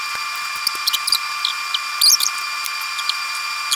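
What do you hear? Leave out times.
Close-up eating sounds: a fork clicking and scraping on a plate and many small sharp mouth clicks from chewing, scattered irregularly over a steady high hum.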